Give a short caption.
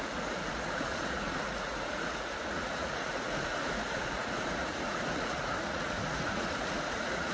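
Steady rushing of a fast-flowing river, water rippling past fallen logs.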